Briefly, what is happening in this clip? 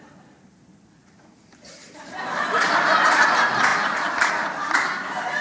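Theatre audience laughing: after a quiet pause with a single soft knock.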